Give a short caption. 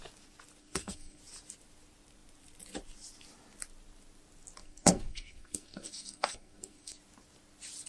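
Hobby knife blade scraping and picking softened paint off a metal part, with gloved hands rubbing and rustling on newspaper: irregular scrapes and crackles broken by sharp clicks.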